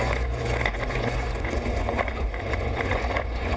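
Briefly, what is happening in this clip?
Trailmaster 200 XRX's small engine running steadily under way on a bumpy dirt trail, with a heavy low rumble and rattling from the rough ground.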